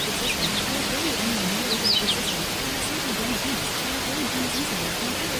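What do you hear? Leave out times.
Small birds chirping now and then over a steady outdoor hiss.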